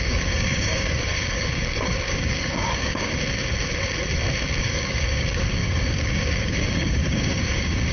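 Steady hiss and low rumble of background noise picked up without an external microphone, with one sharp click a little over two and a half seconds in and two fainter ones shortly before it.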